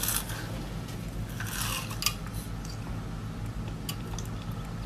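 Close-up eating sounds of someone biting into geoduck clam siphons: wet mouth noises and a few sharp clicks.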